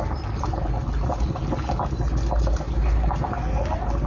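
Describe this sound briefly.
Pot of banga soup simmering, with small irregular pops of bubbles breaking at the surface.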